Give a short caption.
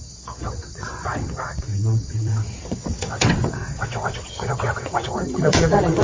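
Night-time rainforest insect chorus: a steady, high-pitched chirring.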